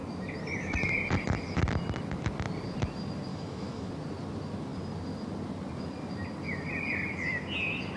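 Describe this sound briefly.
Outdoor background with birds chirping on and off throughout.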